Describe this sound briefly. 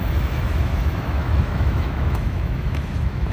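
Wind buffeting the microphone outdoors: a steady, gusting low noise with no distinct events.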